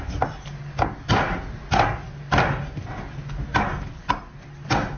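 A steel meat cleaver chopping raw chicken into pieces on a thick wooden chopping block: about nine sharp, irregular thuds, with a pause of about a second near the middle.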